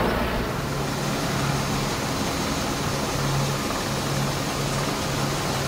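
Fire crew trucks' engines running, a steady low rumble with a low hum that swells and fades every second or so.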